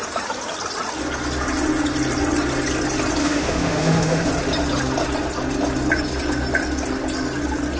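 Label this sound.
water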